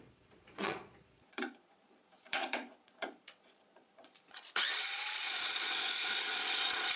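A few short clicks and scrapes as a flange bearing block is fitted by hand. About five seconds in, a metal-cutting chop saw cuts through steel pipe with a loud harsh hiss for about two seconds, then gives way to a lower steady hum.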